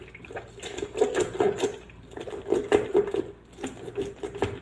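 A halved lemon being twisted and pressed by hand on a plastic citrus reamer: repeated squeaks and rubbing of rind on ridged plastic, in uneven strokes as the fruit is ground back and forth.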